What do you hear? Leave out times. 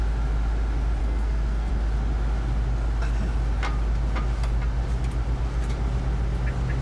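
Inside a motorcoach cruising on the highway: steady low engine and road rumble.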